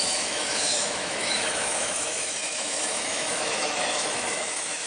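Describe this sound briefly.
Double-stack intermodal freight train rolling past, its steel wheels running steadily on the rails.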